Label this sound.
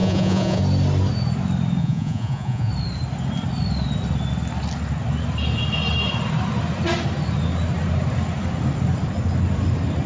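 vehicle engine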